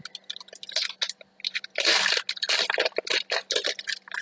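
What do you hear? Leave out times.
Trading cards and their plastic wrapping being handled, in irregular bursts of crinkling and rustling with small clicks.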